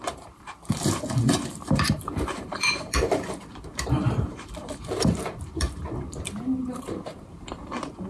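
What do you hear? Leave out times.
A person chewing and biting fresh vegetable salad close to the microphone, with wet crunches and scattered clicks from the fork.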